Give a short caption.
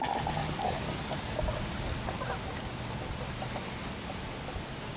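Canned baked beans being poured from a tin can into a steel camp pot.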